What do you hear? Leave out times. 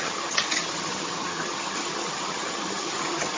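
Mixed vegetables frying in oil in a steel kadai: a steady sizzling hiss.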